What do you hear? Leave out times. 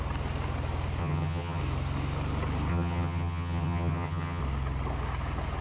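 ATV engine running steadily at low speed while it tows an engine on a cart, with a steady rushing noise of the cart rolling over gravel.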